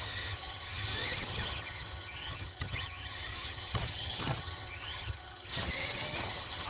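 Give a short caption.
Onboard sound of an Xray XB2 1/10 2WD electric buggy with a 13.5-turn stock brushless motor being driven hard: a high motor whine that rises and falls again and again with the throttle, over tyre noise on carpet, with many sharp knocks.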